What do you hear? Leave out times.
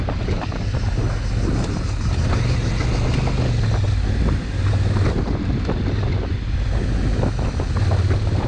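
Large adventure motorcycle's engine running while riding a sandy dirt track, its note rising and falling with the throttle, under heavy wind noise on the camera microphone. Occasional short knocks come through from the rough surface.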